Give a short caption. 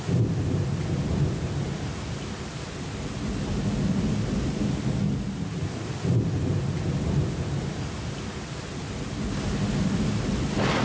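Thunderstorm: steady rain with rolling thunder.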